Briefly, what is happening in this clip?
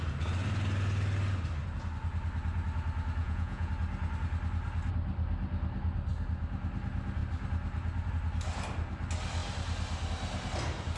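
Yamaha Grizzly 450 ATV's single-cylinder four-stroke engine running at a steady idle.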